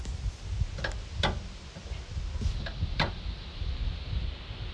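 Hand wrench clicking and knocking against the steel of a truck's front suspension as bolts are worked loose: four sharp metallic clicks, over a low steady background rumble.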